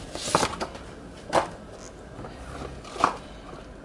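Cardboard packaging being handled: three short scraping rustles as a cardboard inner box slides out of its printed sleeve, about half a second, a second and a half and three seconds in.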